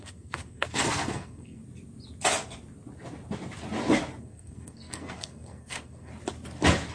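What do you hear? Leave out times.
Slime being squeezed and pulled apart in the hands.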